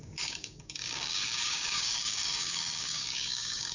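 Spinning fishing reel's ratchet clicking as it is turned by hand: a short burst of clicks about half a second in, then a steady, rapid clicking buzz from about a second in.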